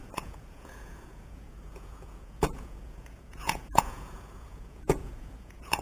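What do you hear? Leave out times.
Irregular sharp clicks and taps, about nine in all, from small tools and the plastic remote control and its circuit board being handled on a workbench.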